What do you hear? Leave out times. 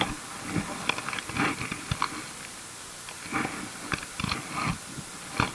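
Handling noise close to the microphone.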